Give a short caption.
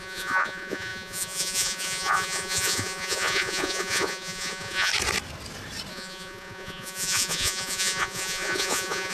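Hands squeezing and crumbling handfuls of loose white powder, making soft crunching and crackling with a puff of powder now and then. There are a few sharper cracks.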